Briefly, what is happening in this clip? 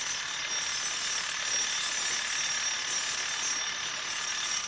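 Power hammer drill boring a self-drilling concrete anchor into a concrete ceiling, the anchor serving as its own drill bit.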